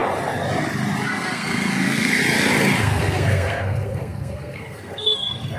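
A motorcycle passing by on the street, its engine and tyre noise growing louder to a peak a few seconds in and then fading away.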